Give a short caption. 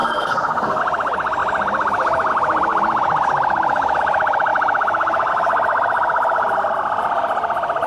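An escort vehicle's siren sounding continuously, its pitch sweeping up and down with a fast warble, over the noise of a crowd.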